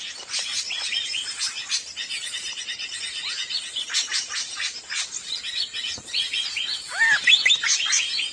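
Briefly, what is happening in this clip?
A dense, noisy chorus of many small songbirds chirping and calling over one another, with a couple of louder sweeping whistles standing out. It is a bird-trapping lure call, a 'ribut' (commotion) mix made to draw nearby birds in.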